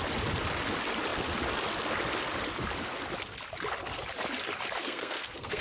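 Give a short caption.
Lake water rushing, splashing and gurgling along the wooden hull of a Welsford Pathfinder sailing dinghy under way.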